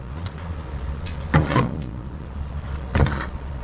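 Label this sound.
roof tiles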